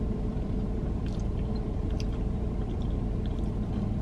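Steady low hum of a car heard from inside its cabin, with a few faint wet mouth clicks of someone chewing food.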